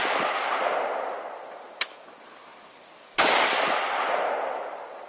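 AR-15 carbine with a 14.5-inch barrel firing .223 Remington steel-case rounds. One shot comes right at the start and a second about three and a half seconds in, each followed by a long echo that fades over about two seconds. A short, sharp click comes about two seconds in.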